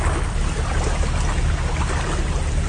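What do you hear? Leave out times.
Steady outdoor riverbank noise: a constant low rumble of wind on the camera microphone, with faint water sounds and a few small ticks.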